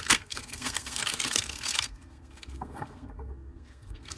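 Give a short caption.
Plastic packaging bags crinkling and being torn open by hand, in repeated bouts with short pauses between them.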